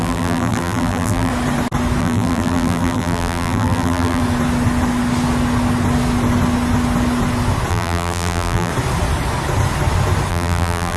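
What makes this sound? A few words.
machinery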